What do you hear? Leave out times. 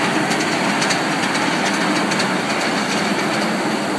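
Polly 6 coal-fired live-steam model locomotive moving off along the track: a steady hiss of steam.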